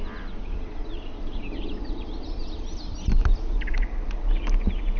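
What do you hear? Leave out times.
Several songbirds singing in overlapping chirps and trills, over a steady low rumble.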